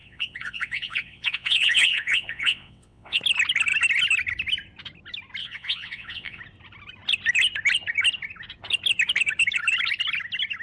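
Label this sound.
bulbul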